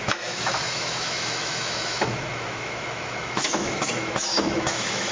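Automated crimp-press cell for transmission synchronizer gears running through its cycle. A steady hiss lasts about two and a half seconds, and from about three and a half seconds in come sharp mechanical clicks and clacks, some with a short falling squeal.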